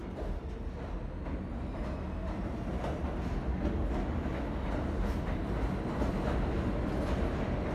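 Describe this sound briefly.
New York City subway train pulling out of an underground station.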